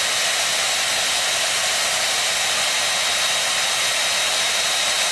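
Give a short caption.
Handheld hair dryer running steadily: a loud, even rush of air with a faint thin high whine over it.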